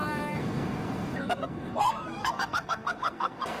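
Industrial floor fan blowing hard upward, a steady rush of air buffeting the microphone. A brief held vocal cry at the start and a burst of laughter about two seconds in.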